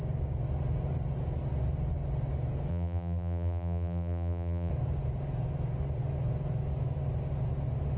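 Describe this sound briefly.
Intercity bus's engine and road noise heard inside the cabin while it cruises on a toll road: a steady low drone.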